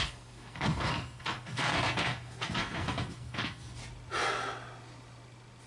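A string of short breaths and noises from a person moving about in a small room, over a steady low hum. A longer breath-like hiss comes about four and a half seconds in.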